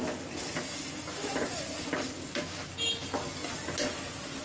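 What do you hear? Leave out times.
Chopped taro leaves frying in a pan with a steady sizzle, while a wooden spatula stirs them and knocks and scrapes against the pan in irregular sharp taps.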